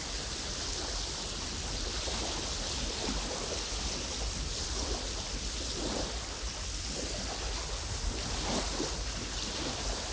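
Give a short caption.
Small lake waves lapping and splashing against the shore in irregular washes, over a steady low rumble.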